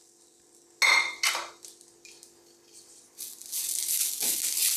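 One ringing clink against the pan about a second in. From about three and a half seconds in, a wooden spatula stirs and scrapes grated coconut, shallots and curry leaves around a hot pan as they start to roast.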